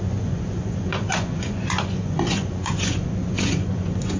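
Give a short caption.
Steel spatulas tapping and scraping on the frozen metal plate of a rolled-ice-cream pan as the ice cream base is chopped and spread thin. The sound is irregular runs of sharp clicks and scrapes over a steady low hum.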